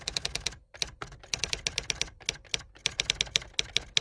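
Rapid typing: runs of sharp keystroke clicks, about ten a second, broken by short pauses between runs.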